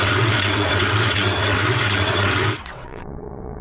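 Acorn (Atlas) 7-inch metal shaper running and cutting steel angle, with a steady low hum and a sharp click on each stroke of the ram, about one every three-quarters of a second. About 2.7 s in the sound drops abruptly to a dull, muffled low rumble as the recording switches to slow motion.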